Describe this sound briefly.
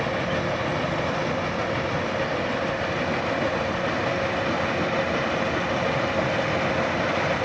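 Tracked rice combine harvester running as it cuts rice, its engine and threshing machinery going together.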